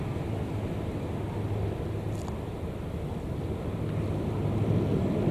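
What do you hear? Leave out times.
Distant marine diesel engines of an RNLI Severn-class lifeboat and a beam trawler running in at speed: a low, steady drone.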